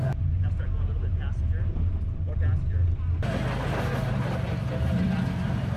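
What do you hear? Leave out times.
Suzuki Samurai rock crawlers' engines working at low speed as they climb over granite ledges.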